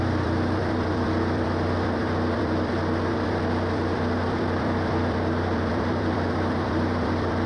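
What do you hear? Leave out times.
Wood-Mizer LT15 sawmill's gasoline engine running steadily.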